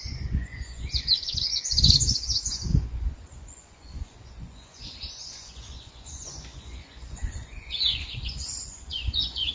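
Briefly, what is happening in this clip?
Small songbirds singing repeated short, quickly trilled and twittering phrases, over low bumps and rumble at the microphone.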